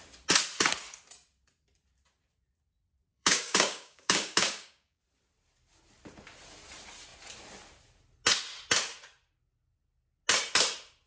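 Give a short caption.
Pistol shots, about two dozen sharp cracks fired singly and in quick pairs and threes, in separate strings with abrupt cuts to silence between some of them.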